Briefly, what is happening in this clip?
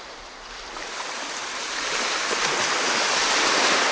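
Sea waves breaking and washing in, swelling and ebbing several times.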